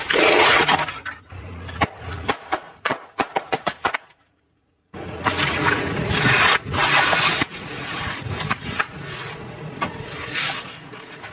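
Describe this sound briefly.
Objects being crushed under a car tyre: plastic cracking, crunching and scraping in several separate bursts.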